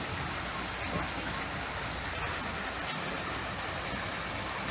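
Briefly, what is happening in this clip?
Steady rushing noise.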